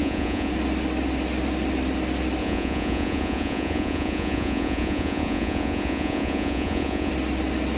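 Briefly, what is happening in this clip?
Vardhman track combine harvester's engine and machinery running steadily while its unloading auger pours threshed paddy into a trailer: a constant loud drone with a steady hum.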